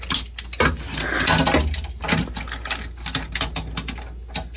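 Plastic Transformers toy parts clicking and clacking as they are rotated and snapped into position by hand. The clicks come irregularly, the loudest about one and a half seconds in.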